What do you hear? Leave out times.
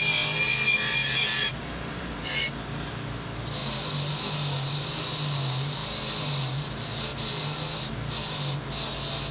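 Bench grinder with a wire wheel running with a steady motor hum. Steel compass-plane parts are pressed against the wire brush in repeated passes, each making a harsh scratching hiss that starts and stops.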